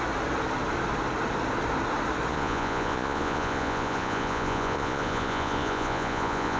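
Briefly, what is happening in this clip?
Steady, even background noise, like a room's air conditioning or fan heard through a phone microphone, with no distinct events.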